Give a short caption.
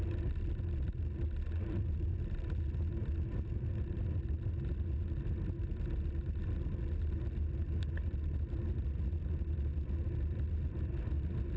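Loud, steady wind rush buffeting a stem-mounted action camera's microphone on a road bicycle descending at high speed, with the rumble of tyres on asphalt beneath it.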